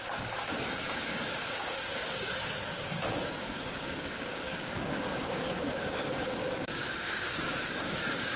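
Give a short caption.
Sawmill log band saw running steadily: a continuous hiss with a constant whine, and a few scattered knocks.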